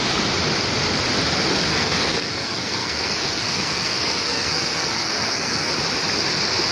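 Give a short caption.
A creek in flood after heavy rain, brown water rushing hard and steadily over a rocky gravel bed.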